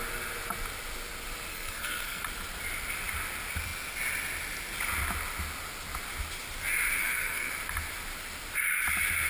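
Climber's movements on an indoor climbing wall, picked up through a helmet-mounted camera: scuffs and scrapes against the wall, with a few sharp light knocks from holds, over a low rumble from the helmet mount.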